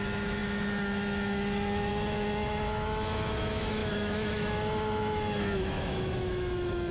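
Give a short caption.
2008 Honda CBR600RR's inline-four engine at hard throttle, with wind noise. The revs climb and drop back with each quick upshift.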